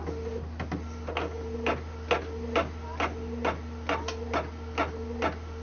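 Canon PIXMA iP2770 inkjet printer printing a test page: a steady motor whine broken by a click about twice a second as the print head shuttles across and the sheet feeds out.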